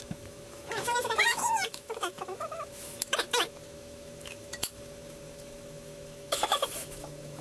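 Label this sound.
voice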